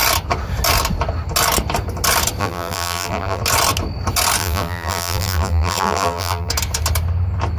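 Socket ratchet clicking in quick repeated strokes as a bolt is tightened, with a louder knock about six seconds in, over a low steady hum.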